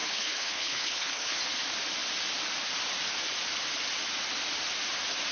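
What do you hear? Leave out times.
A stream rushing over rocks: a steady, even hiss of running water with no break or change.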